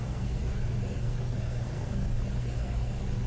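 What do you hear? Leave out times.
Steady low background hum.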